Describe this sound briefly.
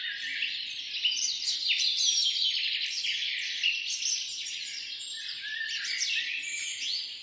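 Parrot chicks calling: a dense, continuous chatter of rapid high-pitched chirps from several birds at once, swelling and fading in waves.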